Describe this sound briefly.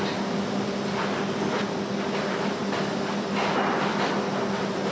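TIG welding arc running on a root pass in alloy-steel (P11) pipe: a steady hiss with a low hum, and a few rougher surges now and then.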